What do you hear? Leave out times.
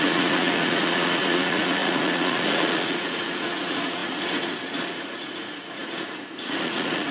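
Boxford metal lathe running with a steady hum while a grooving tool cuts a groove into the spinning part.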